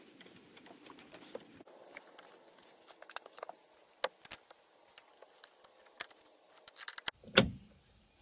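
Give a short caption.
Scattered light clicks and rattles of hands working radiator hose and cooler-line fittings in a truck's engine bay.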